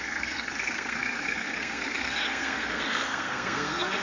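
A mini toy tractor's engine-like running sound, steady as it pulls a loaded trailer; about three and a half seconds in, a rising pitch glides in.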